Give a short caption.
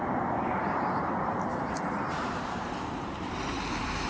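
Fire trucks driving by on a road: engines running over tyre and traffic noise.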